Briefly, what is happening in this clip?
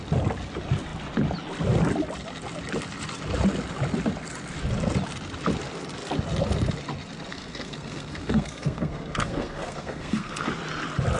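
Small waves lapping and slapping irregularly against the hull of a drifting Sea-Doo jet ski, with no engine running.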